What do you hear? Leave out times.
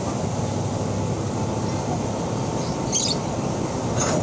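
Diesel engines of Plasser & Theurer track maintenance machines running steadily.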